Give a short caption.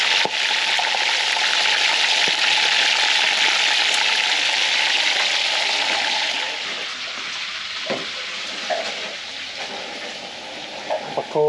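Maya fish deep-frying in hot oil.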